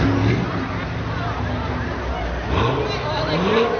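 Chatter of a street crowd: many voices talking at once over a steady low rumble.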